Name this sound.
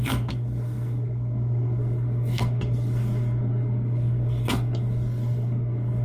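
tarot cards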